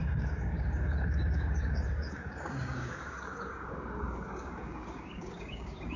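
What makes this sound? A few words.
diesel locomotive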